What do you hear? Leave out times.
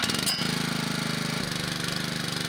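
Walk-behind trencher's small engine running under load as its digging chain cuts a narrow trench in the soil.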